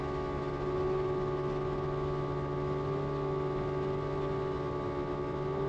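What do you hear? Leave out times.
Steady motor drone, a pitched hum whose pitch drifts slowly.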